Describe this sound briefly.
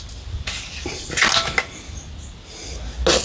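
Oil filler cap being twisted off the top of a car engine and set down on the engine's cover: a few separate sharp clicks and knocks.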